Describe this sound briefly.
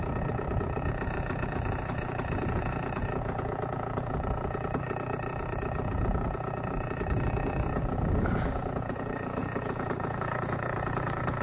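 Paramotor engine idling steadily.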